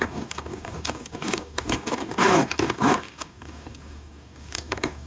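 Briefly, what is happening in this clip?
Stiff plastic strapping band being worked by hand through a woven bag: irregular scratchy rustles and sharp clicks of the plastic strips.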